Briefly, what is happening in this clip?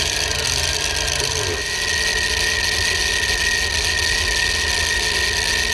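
Supercharged V8 engine of a mini unlimited pulling tractor running at idle through open headers, loud and steady.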